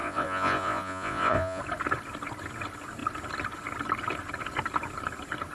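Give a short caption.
Paddling a small boat on a lake: water splashing and lapping around the paddle blade and hull, with many small irregular drips and splashes.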